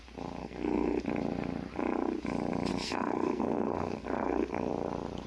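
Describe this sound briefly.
Cat purring close to the microphone, a continuous buzz that swells and fades in uneven pulses with its breathing. Scattered small clicks and rustles come from the cat moving about on the person.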